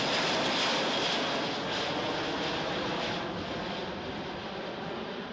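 C-17 Globemaster III's four turbofan engines passing low overhead: loud, steady rushing jet noise with a faint high whine, fading slowly as the aircraft moves away.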